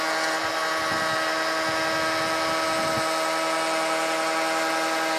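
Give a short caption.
Trend T14 router in a router table, spinning a half-inch rebate cutter at full speed together with a Trend T35 dust extractor drawing through its hose.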